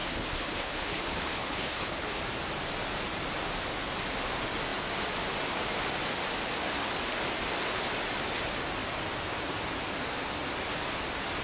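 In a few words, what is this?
waterfall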